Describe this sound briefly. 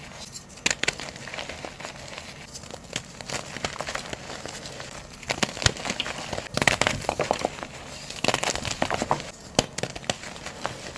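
Blocks of reformed gym chalk crunching and crumbling as fingers squeeze and break them: a dense, irregular run of small crackles with louder crunches here and there.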